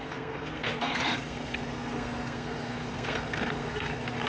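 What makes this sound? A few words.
motor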